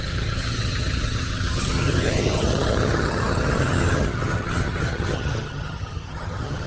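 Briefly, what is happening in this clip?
Sawmill yard machinery running under a heavy low rumble, with wind buffeting the microphone.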